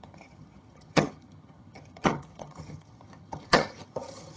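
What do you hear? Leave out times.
A small cardboard box and a knife handled on a wooden tabletop: several sharp knocks spread out, with stretches of scratchy scraping as the blade works at the box's tape seal.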